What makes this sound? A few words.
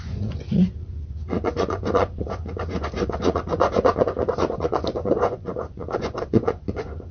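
scratch-off ticket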